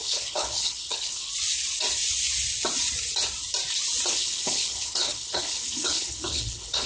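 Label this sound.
stir-frying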